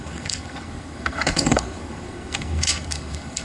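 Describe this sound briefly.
Hard plastic parts of a Takara Masterpiece MP-25 Tracks Transformers figure clicking, tapping and rattling as they are handled and fitted during transformation: many small irregular clicks.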